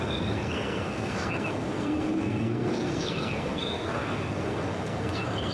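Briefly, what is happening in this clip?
Woodland birds calling: scattered short, high chirps and a down-slurred note over a faint steady hiss.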